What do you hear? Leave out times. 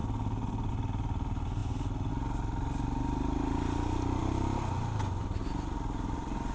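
Motorcycle engine running at low speed, heard from the rider's seat over a steady rush of road and wind noise.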